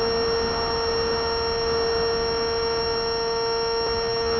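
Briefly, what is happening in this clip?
The RC flying wing's motor and propeller, recorded by a camera on board the plane, holding a steady whine at one constant pitch, with a faint rush of air underneath.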